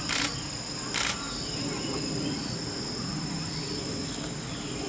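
Outdoor ambience: a steady high insect drone over a low murmur of distant voices, with two short sharp clicks in the first second or so.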